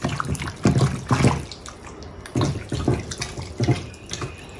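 Hands squeezing and massaging sliced beef in a wet, oily soy-sauce and cornstarch marinade in a glass bowl: soft wet squishes in irregular bursts.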